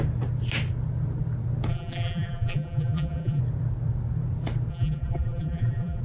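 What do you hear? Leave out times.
Fingers handling paper stickers and planner pages: a few sharp light clicks and ticks.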